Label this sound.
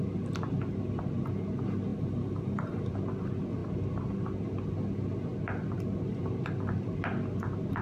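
spoon and bowl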